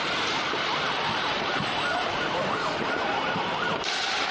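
Fireworks going off across the city: a dense steady crackle with many overlapping whistles gliding up and down, and a sharp bang about four seconds in.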